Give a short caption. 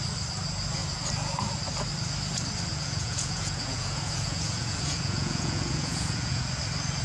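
Steady insect chorus, a high drone in two close pitches, over a low rumble.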